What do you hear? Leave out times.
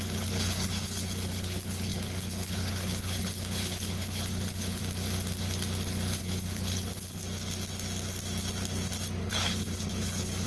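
Stick-welding arc from a 5/32 E6010 (P5) electrode crackling steadily as it burns a root pass into rusty steel, over a steady low hum.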